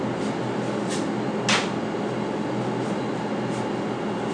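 A cloth rag wiping down a road bike's chain and crankset during degreasing: a few short, soft swishes, the clearest a little under two seconds in, over a steady room hum.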